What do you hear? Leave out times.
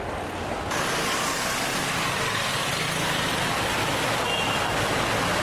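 City street traffic: car and motor-scooter engines running and passing over cobbles, with a steady low engine hum in the first part.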